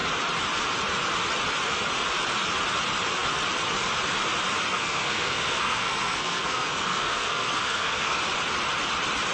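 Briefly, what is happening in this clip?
Full-scale five-segment solid rocket motor burning in a horizontal static test firing.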